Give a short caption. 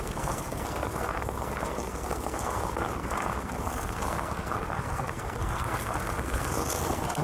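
A plus-size mountain bike (Trek Fuel EX 9.8 27.5 Plus) rolling over a gravel fire road. Its fat tyres crunch steadily over the stones and the bike rattles with many small clicks.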